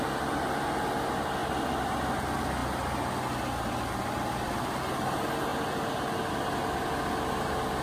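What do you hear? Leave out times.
Tractor diesel engine running steadily while driving a forestry mulcher, with a steady whine above the engine note that shifts slightly in pitch a couple of times.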